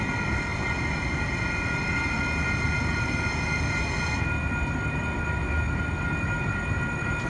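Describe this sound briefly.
Metro Transit light-rail train at the platform, giving a steady low rumble overlaid with several constant high-pitched whining tones that neither rise nor fall.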